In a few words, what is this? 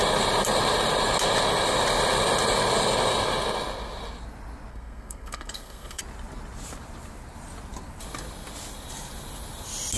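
camping stove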